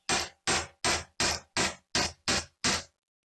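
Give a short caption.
A hand-held sharpener is rubbed across the steel edge of a chisel clamped in a bench vise. About ten quick, short scraping strokes come in a steady rhythm.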